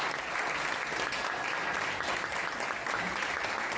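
Audience applause: many people clapping steadily in a room.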